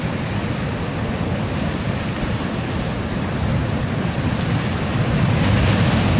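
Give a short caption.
Ocean surf.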